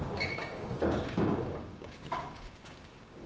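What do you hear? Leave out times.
Scattered clicks.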